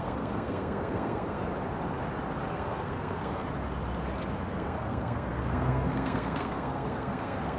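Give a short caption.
City street traffic: passing cars and other vehicles make a steady rumble of engines and tyres.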